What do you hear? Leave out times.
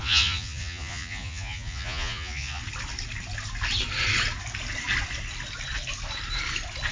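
Water trickling and splashing from a tiered garden fountain into its basin, with a few bird chirps and a steady low rumble underneath.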